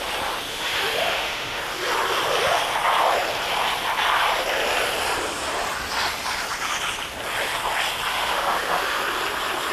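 Water from a hose spray nozzle hissing and splashing as it rinses a horse's coat and legs, running off onto the wet wash-rack floor: the final plain-water rinse after shampoo and conditioner. The sound swells and falls as the spray moves over the horse.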